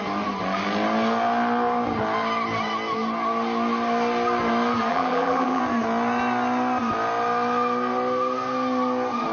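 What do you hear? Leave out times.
Toyota Corolla with a 1.8 engine drifting.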